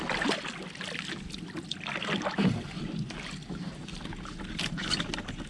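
Water lapping at the hull of a small wooden outrigger canoe, with a few light knocks against the boat; the loudest knock comes about two and a half seconds in.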